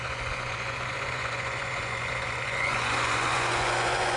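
Electric drill running and boring into a metal pipe, a steady motor sound that gets louder about three seconds in as the bit cuts into the metal.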